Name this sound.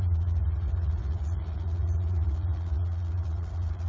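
cat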